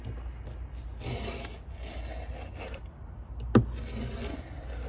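Scraping and rubbing as a flashing sheet is pushed and slid behind a fiber cement lap siding butt joint, in a few separate strokes, with one sharp click a little before four seconds in.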